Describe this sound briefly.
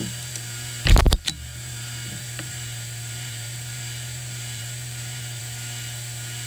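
Bench buffer's electric motor running steadily with its cloth buffing wheel spinning free, a constant hum.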